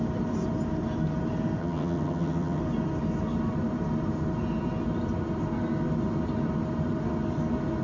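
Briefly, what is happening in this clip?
Steady cabin noise inside a Boeing 737-900ER on the ground: a low rumble from the CFM56-7B engines and the cabin air system.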